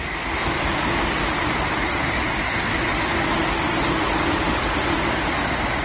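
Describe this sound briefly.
Small city bus driving close past.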